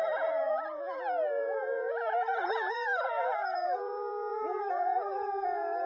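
Two grey wolves howling together: several long, overlapping howls that glide up and down in pitch. A woman howling through cupped hands joins the chorus near the start.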